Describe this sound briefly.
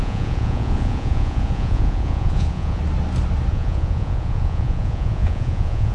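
Steady low rumble of a car driving, heard from a camera mounted on its roof: road and tyre noise mixed with wind buffeting the microphone.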